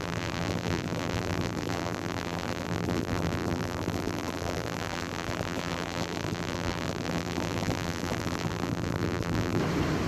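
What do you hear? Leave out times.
Surf washing onto a beach in slow swells.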